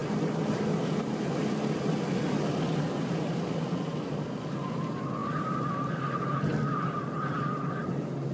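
Honda Civic 1.4's four-cylinder engine running hard at speed, heard from inside the cabin over road and wind noise. About halfway through, a wavering high squeal joins as the car brakes for a corner: the tyres squealing.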